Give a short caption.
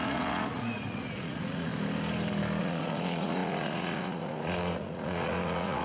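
Land Rover Defender off-road racers' engines running under load as they drive through mud, the engine note shifting in pitch a few times.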